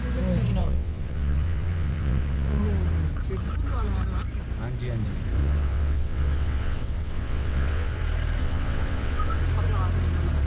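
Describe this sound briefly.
Inside the cabin of a Tata Sumo driving a rough unpaved mountain road: a steady, loud, low engine and road rumble.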